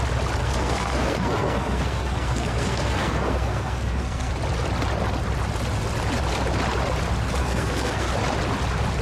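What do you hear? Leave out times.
Ocean surf: waves breaking and washing up a beach over a steady low rumble, swelling in several louder surges.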